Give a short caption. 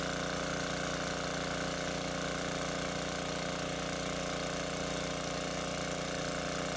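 A small petrol-engine water pump running steadily at a constant speed, with its jet of water gushing and splashing out of the outlet hose.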